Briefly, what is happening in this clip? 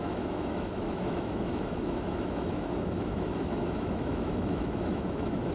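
Category 4 hurricane-force wind and driving rain blowing against a vehicle, heard from inside the cabin: a loud, steady rush of noise with no let-up.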